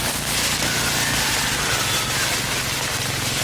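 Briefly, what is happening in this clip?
Steady rain falling, a dense patter of drops.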